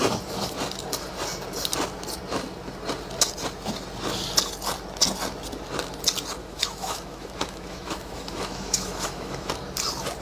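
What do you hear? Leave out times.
Close-up crunching of packed white snow ice being bitten and chewed.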